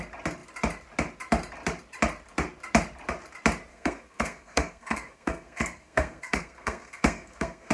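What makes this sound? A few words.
punching ball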